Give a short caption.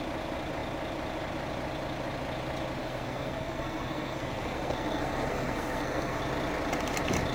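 Truck's diesel engine running steadily at idle.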